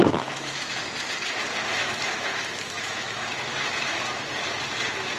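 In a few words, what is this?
rain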